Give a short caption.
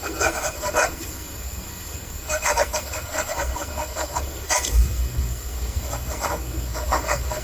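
Fountain pen with a #6 Jowo medium steel nib faintly scratching across thin onion skin paper, writing a line of cursive in short runs of strokes with brief pauses, with a few light ticks of the nib.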